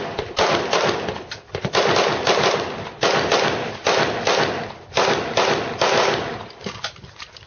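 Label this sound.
gunfire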